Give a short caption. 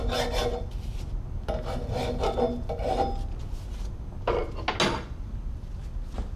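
Hand file scraping along the cut edge of steel square tubing to deburr it, in several runs of quick strokes, the tube ringing under the file.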